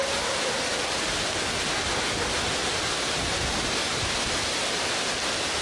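Steady outdoor background noise: an even hiss with no distinct events standing out.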